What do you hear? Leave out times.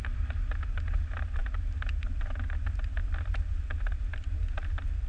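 Jeep driving on a gravel road, heard from a hood-mounted camera. The engine hums under heavy low wind rumble on the microphone, and gravel crackles and ticks under the tyres throughout.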